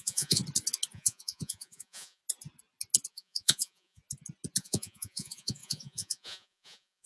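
Typing on a computer keyboard: rapid, uneven runs of keystroke clicks broken by short pauses.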